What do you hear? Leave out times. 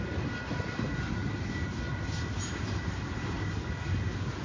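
Double-stack container well cars of a freight train rolling past close by: a steady heavy rumble with the clacking of wheels over the rail, and a thin, steady high squeal from the wheels running through the whole pass.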